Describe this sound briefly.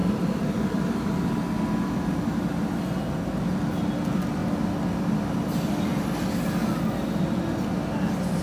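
JCB 3DX backhoe loader's diesel engine running steadily while the backhoe digs mud.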